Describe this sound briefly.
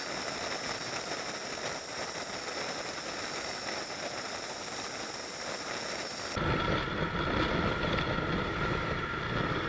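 Motorcycle riding through traffic: engine running under wind rushing over the microphone, with a thin steady tone above.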